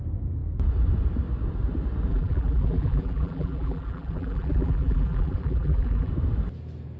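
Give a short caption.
Steady road and engine rumble inside a moving car's cabin.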